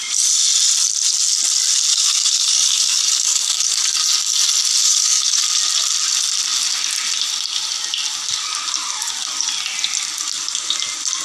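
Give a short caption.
Marinated chicken drumsticks sizzling in hot oil in a nonstick frying pan.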